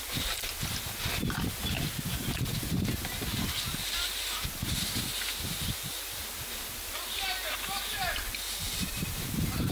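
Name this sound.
voices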